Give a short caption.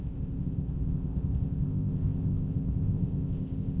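Steady low rumble of a car driving, heard from inside the cabin: road and engine noise.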